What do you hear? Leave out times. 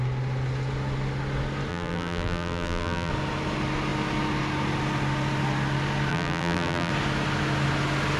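A motor vehicle's engine running steadily with road noise, a low even hum that grows slightly louder.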